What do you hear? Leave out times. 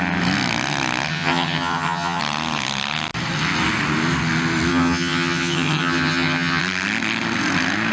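Several motocross dirt bike engines revving as the bikes ride and corner on a dirt track, the pitch repeatedly rising and falling with the throttle and gear changes.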